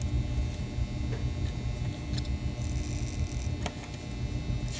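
Small motor of an N scale Bachmann 0-6-0 locomotive chassis running faintly on very low voltage during a bench test, with a few light ticks. The motor starts just after the leads go on and stops near the end.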